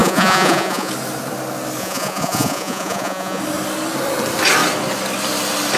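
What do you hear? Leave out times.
A steady engine hum with irregular knocks and clattering of debris over it.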